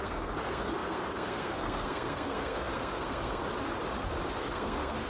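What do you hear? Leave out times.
Shallow river running over a stony bed: a steady rushing of water.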